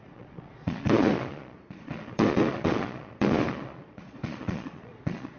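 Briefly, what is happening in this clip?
Aerial firework shells bursting overhead.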